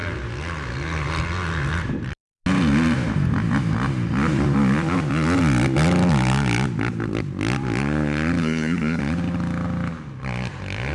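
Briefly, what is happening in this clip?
Racing ATV engines revving, their pitch rising and falling as they change throttle and gear.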